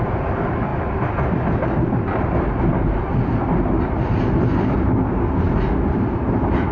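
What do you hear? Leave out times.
Osaka Metro 30000 series subway train running underground, heard from inside the car: a steady rumble of wheels on rail with a faint traction-motor hum and a few rail-joint clicks.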